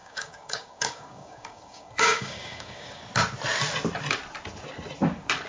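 Plastic K'nex pieces clicking as rods are snapped into a connector, with small knocks as the parts are set down on a wooden tabletop: scattered sharp clicks, the loudest about one and a half and three seconds in.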